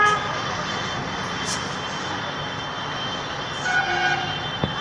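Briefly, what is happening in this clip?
Vehicle horns over a steady bed of traffic noise.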